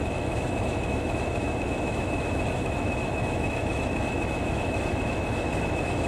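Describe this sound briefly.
English Electric Class 40 diesel locomotive's 16-cylinder engine running while the locomotive stands, its turbochargers giving the steady high whistle that earned the class the name "Whistlers", over a low engine rumble.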